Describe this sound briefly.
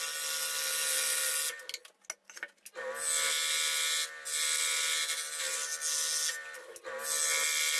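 Scroll saw running and cutting wood: a steady motor hum with the blade's fast rasping through the board.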